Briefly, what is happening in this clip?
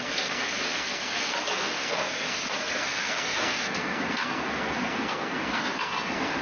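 Commercial kitchen at work: a steady hiss with frequent clinks, knocks and clatter of pans and utensils on stainless steel.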